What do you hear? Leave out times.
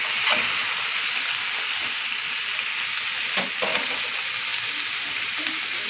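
Bacon-wrapped beef tenderloin steaks sizzling steadily in a skillet, with occasional clinks and scrapes of a metal spatula and tongs as the steaks are turned.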